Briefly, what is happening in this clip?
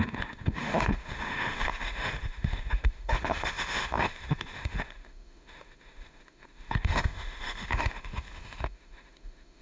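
Muffled, irregular knocks, bumps and rubbing from a strapped-on action camera in its housing being handled and jostled on a small RC helicopter.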